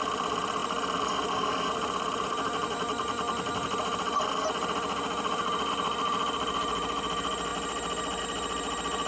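ReliaBuild3D RB3 3D printer laying down its first layer: the stepper motors whine in steady tones as the print head moves, with a single click about four seconds in.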